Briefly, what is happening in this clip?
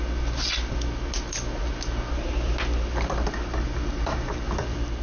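Scattered small clicks and taps from a pen being handled on a desk.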